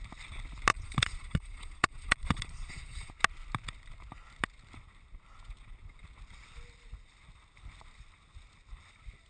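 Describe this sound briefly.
Mountain bike riding down rocky singletrack: a steady low rumble of wind on the camera microphone and tyres rolling over stones.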